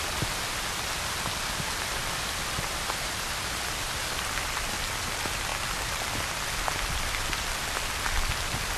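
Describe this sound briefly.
Steady rain falling, with scattered single drops striking close by as sharp ticks.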